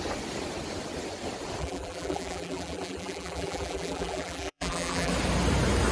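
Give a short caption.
Tropical-storm wind and heavy rain battering the microphone, a steady rushing noise with a few faint knocks.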